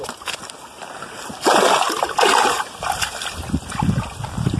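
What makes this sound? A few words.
water splash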